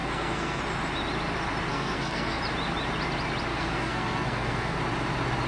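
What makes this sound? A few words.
fire engine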